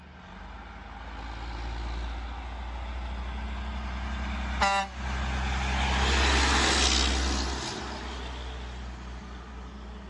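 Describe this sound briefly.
Diesel dump trucks driving past one after another, the engine and tyre noise of each swelling and fading.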